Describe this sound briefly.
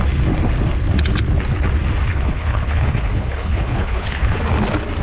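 Wind buffeting the microphone of a camera riding on a moving mountain bike: a steady, heavy low rumble, with a few brief clicks and rattles here and there.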